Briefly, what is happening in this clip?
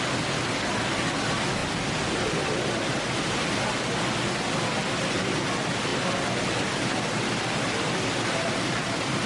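Heavy rain in a steady downpour, with water streaming off a roof edge and splashing onto a tiled patio, heard as a loud, unbroken hiss.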